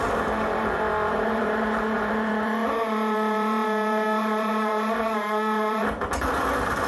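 A sheet of glass pressed against a performer's lips and face, amplified through a contact microphone into loud, distorted noise. About two and a half seconds in, it settles into a steady buzzing tone with overtones, which cuts off abruptly about six seconds in, leaving rough noise.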